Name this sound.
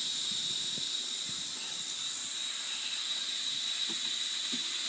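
shower spray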